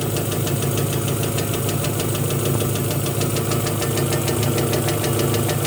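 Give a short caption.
An engine with a failing big-end (connecting-rod) bearing running with a fast, steady rod knock, not related to detonation.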